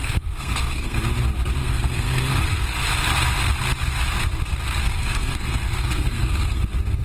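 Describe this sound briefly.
Mitsubishi Lancer Evo IX rally car driven hard, its turbocharged 2.0-litre four-cylinder engine running under load, mixed with heavy wind rush on a camera mounted outside on the car body. The sound dips briefly several times.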